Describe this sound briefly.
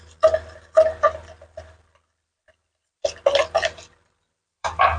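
Light clicks and knocks in four short bursts with a little ringing, like clattering.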